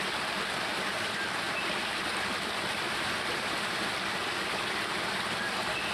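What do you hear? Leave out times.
Spring water pouring from a cave mouth down a small rocky cascade into a pool: a steady, even rush of falling water.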